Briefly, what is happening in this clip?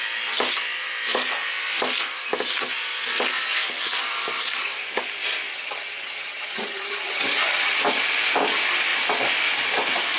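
Large knife chopping a red onion on a wooden chopping board.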